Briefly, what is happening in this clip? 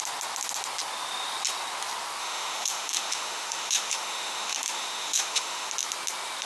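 Squirrel call made with two quarters: the ridged edge of one quarter is worked against the other, held cupped in the hand like a drum head, to imitate a squirrel's teeth gnawing on a nut hull.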